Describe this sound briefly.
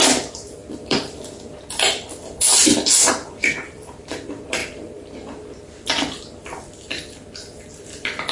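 Close-miked eating sounds of a person chewing chicken and wet stew eaten by hand.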